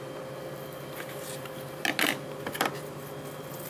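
A quick cluster of sharp clicks about two seconds in and a smaller pair just under a second later: a kitchen knife and a metal coring tube handled against a plastic tray, over a faint steady room hum.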